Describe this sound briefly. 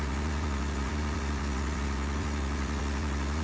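Scania LA 82 hook-lift truck's diesel engine running steadily.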